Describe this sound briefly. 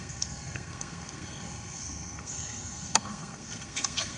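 Baby macaque squeaking.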